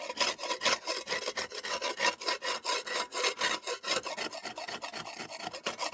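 A long-handled debarking spade scraping thick, loose layers of old lime off a wattle-and-daub wall panel, in quick short rasping strokes of several a second. The loose lime is being stripped back to the sound old lime beneath before the panel is repaired.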